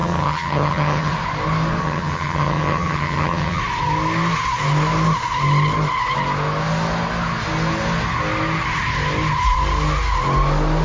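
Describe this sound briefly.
Ford F-150 pickup doing donuts: its tires squeal without a break while the engine revs up and down over and over, holding the wheelspin.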